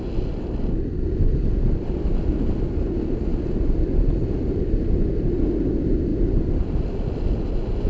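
Steady wind rumble buffeting an action camera's microphone in the airflow of a paraglider in flight.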